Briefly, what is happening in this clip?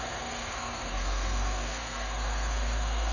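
Peddinghaus ABCM-1250 beam coper's cutting torch burning through a steel channel: a steady hiss over a low machine rumble that swells and dips.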